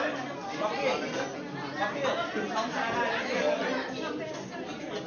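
Several people talking at once: overlapping conversational chatter with no single clear speaker.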